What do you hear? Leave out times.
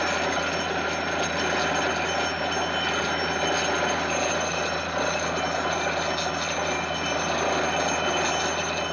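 Truck-mounted borewell drilling rig running while drilling, a loud steady mechanical din with several steady high tones over it and no breaks.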